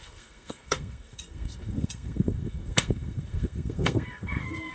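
Hand tools (a steel digging bar and a shovel) striking and chipping frozen ground: sharp knocks every second or so over scraping dirt. A drawn-out call rings out near the end.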